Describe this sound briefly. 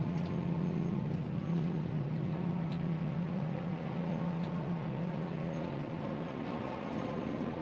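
Tractor engine running steadily under load, a constant low drone.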